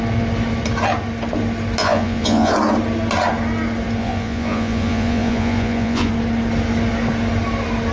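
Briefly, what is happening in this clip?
A slotted metal spatula scraping and stirring chicken and thick masala in a metal pot.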